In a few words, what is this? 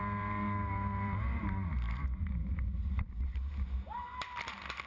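jet ski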